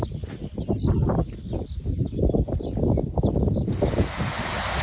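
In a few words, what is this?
rain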